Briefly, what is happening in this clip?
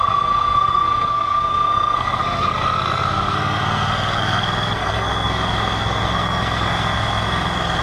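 Yamaha TDM 850 motorcycle's parallel-twin engine running as the bike rides along.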